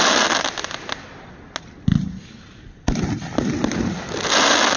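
500-gram consumer fireworks cake firing: sharp bangs of shots launching and breaking, one heavier low thump about two seconds in. Two spells of dense crackling from the glittering star bursts, one at the start and one about four and a half seconds in.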